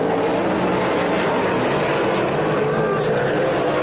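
Several winged sprint car V8 engines running hard on a dirt oval, their pitches rising and falling as the cars race past.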